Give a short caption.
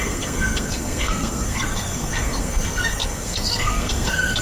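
Forest ambience: a steady high insect drone under many short, repeated bird chirps.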